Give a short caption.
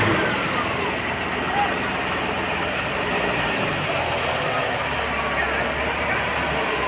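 John Deere 5405 tractors' diesel engines running as the tractors drive slowly on the road.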